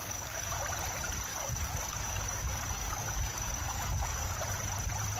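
Fast-moving creek running, a steady even wash of flowing water.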